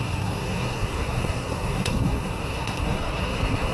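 Boeing 737-300's CFM56 jet engines running as the airliner rolls away down the runway: a steady, even rumble. Two sharp clicks come about two and three seconds in.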